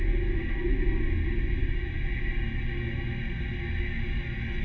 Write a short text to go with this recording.
tram pole at an abandoned terminus. recorded with contact mic.